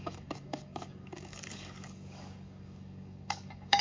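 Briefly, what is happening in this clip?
A wire whisk clicking against a plastic bowl in short spells, with scattered utensil knocks.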